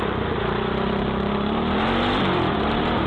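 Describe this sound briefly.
Small dirt bike engine heard from on board while riding a rough, muddy trail, running the whole time with its pitch rising and falling as the throttle is worked.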